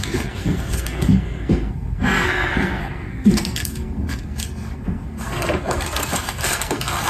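Cardboard mailer box and paper packing being handled: scattered light taps and knocks, a brief rustle about one and a half seconds in, and a sharper click a little later.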